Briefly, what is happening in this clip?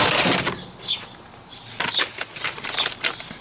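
Webbed plastic brush segments on a grass collector's brush driveshaft clicking and rattling as gloved hands work among them.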